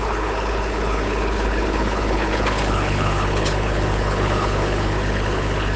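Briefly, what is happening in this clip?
Kubota L2501 compact tractor's three-cylinder diesel running steadily as the loader works a log-grapple rake.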